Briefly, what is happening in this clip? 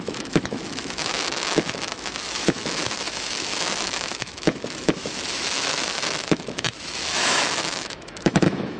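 CGFP-567 multi-shot firework cake firing: sharp bangs at irregular intervals as shells launch and burst, over a dense crackling hiss.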